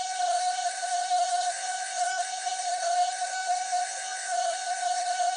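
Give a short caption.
Metal lathe running a roughing cut.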